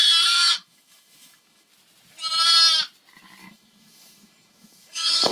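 Newborn Texel lambs bleating: two clear, high bleats about two and a half seconds apart, then a rougher, breathier bleat near the end.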